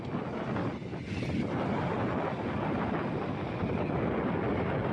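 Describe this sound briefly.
Wind buffeting the microphone over the steady running noise of a vehicle travelling along a rough dirt road, with a few brief dips in loudness.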